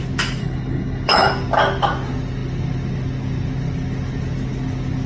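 Ceramic bowl and metal mesh sieve clinking against a stainless steel mixing bowl while custard powder is tipped in and sieved. A few light taps, then one loud ringing clink about half a second in and two smaller ones just after; then only a low steady hum.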